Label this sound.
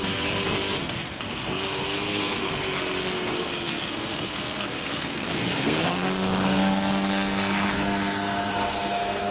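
model airplane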